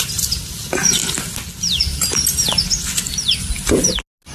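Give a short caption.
Small birds chirping faintly: repeated short, falling chirps.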